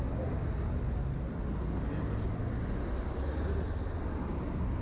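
Passing road traffic: a steady low rumble.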